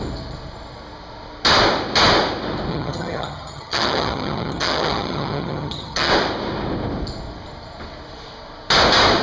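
A string of about seven pistol shots in an indoor range, each echoing. They come as a quick pair, three spaced single shots, then a fast cluster near the end.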